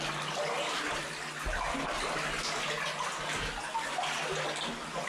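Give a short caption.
Water sloshing and splashing irregularly as people wade through the shallow water flooding a mine tunnel.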